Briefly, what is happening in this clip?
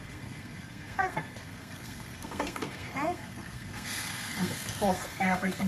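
Wok of chicken, broccoli and oyster sauce sizzling over high heat.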